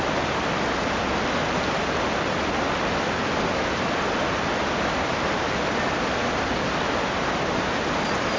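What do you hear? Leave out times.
Steady rushing of water from the glacial river running over its gravel bed, with faint high bird chirps a few times.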